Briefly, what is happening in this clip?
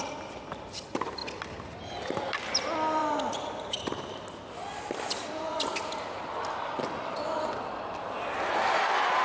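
Tennis rally on a hard court.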